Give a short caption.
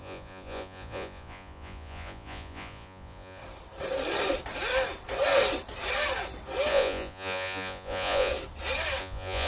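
Wooden frame saw ripping a board along the grain, in a regular back-and-forth rhythm of rasping strokes.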